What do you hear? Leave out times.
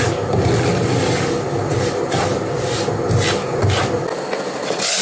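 Wooden spoon stirring and scraping coarse semolina as it toasts in a non-stick frying pan, with light taps of the spoon against the pan.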